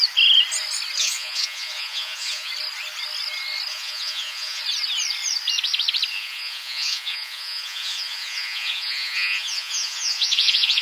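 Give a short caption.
A steady high insect chorus with many short high-pitched chirps and twitters scattered through it, coming in clusters.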